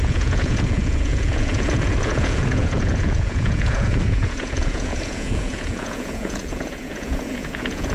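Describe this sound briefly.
Mountain bike descending a trail: tyres on dirt and roots, with the chain and frame rattling and knocking over bumps.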